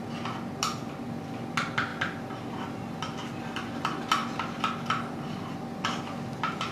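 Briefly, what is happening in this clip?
Metal spoon clinking and scraping against a glass bowl while stirring food colour into batter, in irregular clusters of light clicks. A faint steady hum runs underneath.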